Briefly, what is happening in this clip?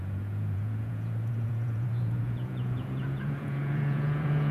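Cessna U206E Skywagon's six-cylinder piston engine and propeller running as the plane taxis, a steady drone that rises slightly in pitch and grows steadily louder.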